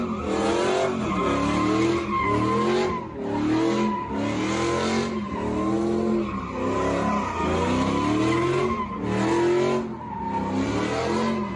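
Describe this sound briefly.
Pickup truck doing donuts: its engine revs rise and fall over and over while the spinning rear tires hold a steady squeal on wet pavement.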